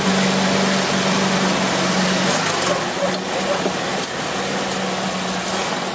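Portable fire pump's engine running steadily at a constant speed.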